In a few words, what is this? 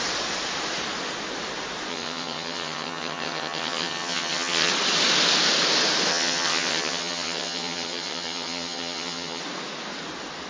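waves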